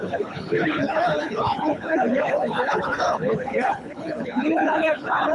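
Crowd chatter: many voices talking over one another at once, steady throughout, with nearer voices standing out in front.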